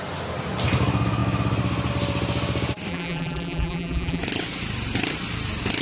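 Yamaha NMAX V2 scooter's single-cylinder engine running through a SMOK aftermarket power pipe exhaust. It gets louder about half a second in, drops off abruptly a couple of seconds later, then idles steadily.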